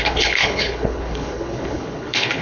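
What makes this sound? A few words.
plastic tray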